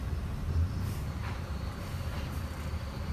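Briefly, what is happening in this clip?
Diesel lorry engine idling at about 500 rpm, heard from inside the cab as a steady low hum.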